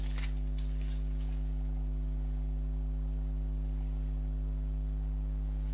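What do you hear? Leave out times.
A CD, its card case and its paper booklet being handled.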